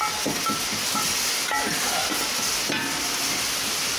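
Metal brake rotor knocking and scraping against the wheel hub as it is worked onto the hub by hand: a string of short metallic clinks, each ringing briefly, the loudest about one and a half seconds in and near three seconds in, over a steady hiss.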